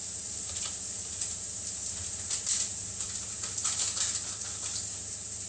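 Chicken pieces sizzling steadily in a frying pan, with a few short crackles on top, the loudest nearly three seconds in.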